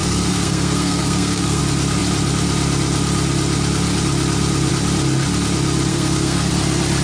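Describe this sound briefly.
Ford Focus 1.8i four-cylinder petrol engine idling steadily at about 1000 rpm. It is first heard muffled from inside the cabin.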